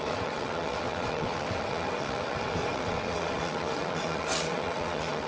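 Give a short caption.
Manual metal lathe running, a steady mechanical hum and rattle.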